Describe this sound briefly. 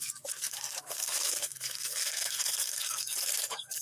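Plastic courier pouch crinkling, crackling and tearing open by hand.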